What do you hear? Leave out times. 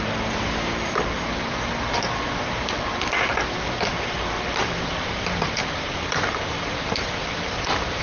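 Galvanized steel bolts, nuts and pliers clinking and knocking against each other and the wooden workbench as they are handled and set down.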